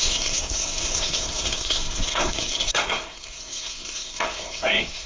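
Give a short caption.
Live superworms frying in hot, seasoned oil in a small pan.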